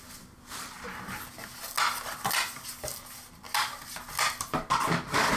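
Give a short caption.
Handling noise as a hockey card box is worked open: scattered taps, knocks and scrapes of cardboard packaging against the counter, with stretches of rustling. A faint steady hum runs underneath.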